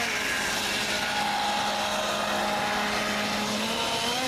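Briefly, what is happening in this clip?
Pro Boat Shockwave 26 RC speedboat's brushless motor whining at speed, its pitch rising and falling with the throttle.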